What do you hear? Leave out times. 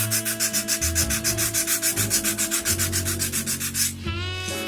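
Rapid back-and-forth hand sanding of a steel toe plate's edge set into a rubber half sole.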